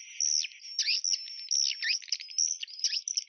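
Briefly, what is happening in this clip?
Swiftlet lure call: a recording of edible-nest swiftlets twittering, a dense, continuous stream of rapid high chirps and trills, played to draw swiftlets into a bird house to nest.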